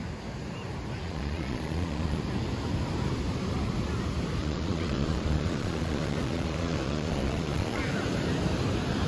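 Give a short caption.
Ocean surf breaking on a sandy beach.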